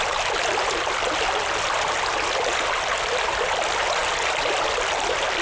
Soundscapes > Nature
FX River 02
Recorded at Jacobsburg State Park in PA.
creek, brook, babbling, stream, water, river